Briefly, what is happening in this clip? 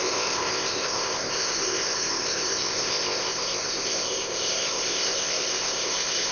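Stick welding: the electrode's arc burning with a steady, loud hiss.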